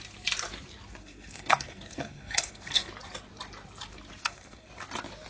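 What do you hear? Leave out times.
Golden retriever crunching a dried, puffed pig-snout chew.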